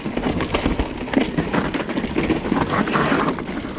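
Mountain bike ridden fast over a dirt trail with jumps and drops: tyres on dirt and a dense, irregular rattle and knocking of the bike over rough ground, over a low rumble.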